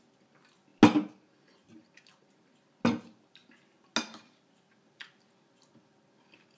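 Metal spoon clinking against a dish while eating: four sharp clinks spread over several seconds, with a few softer taps between them.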